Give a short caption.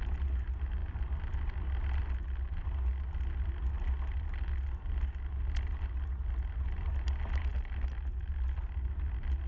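Bicycle riding over a gravel track: knobby tyres crunching on loose gravel, with many small clicks and rattles from the bike, all under a steady heavy low rumble of wind on the mounted camera's microphone.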